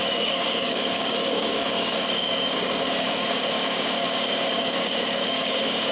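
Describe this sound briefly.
Small electric mini chopper (mini food processor) running as it purées beet hummus.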